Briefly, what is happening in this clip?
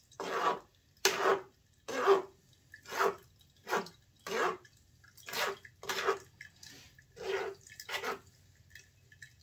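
Metal spoon scraping and pressing wet wax residue of dead bees and debris in a mesh strainer over a stainless pot, squeezing out the melted beeswax.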